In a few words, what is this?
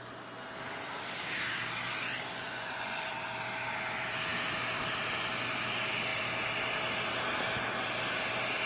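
vacuum cleaner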